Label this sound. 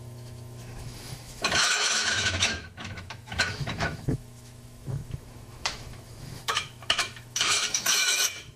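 metal clanking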